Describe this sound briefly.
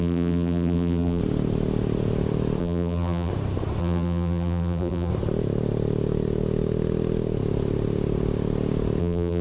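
Yamaha Exciter motorcycle's single-cylinder engine running under way.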